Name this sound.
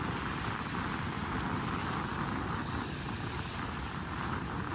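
ocean waves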